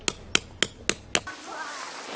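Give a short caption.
Steel tent peg being hammered into gravel ground with a metal peg hammer.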